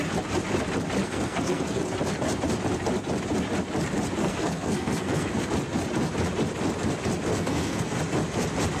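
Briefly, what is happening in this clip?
Fintec 1107 mobile jaw crusher running under load, crushing limestone: a steady heavy machine drone under a fast, even, rhythmic knocking and rattling of rock in the jaw.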